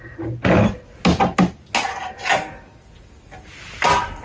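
A hooked steel wire tool clicking and scraping against the snowmobile's muffler retaining springs as they are pried at, a series of short metal clicks and knocks with two louder ones, about a second in and near the end.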